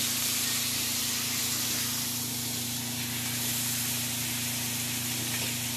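Steady sizzling hiss of steak frying in a cast-iron skillet, over a low steady hum.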